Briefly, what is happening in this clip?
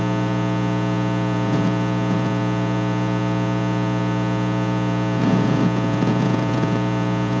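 Loud, steady electrical mains hum with many overtones, an unchanging buzz on the recording line, with faint indistinct sounds beneath it.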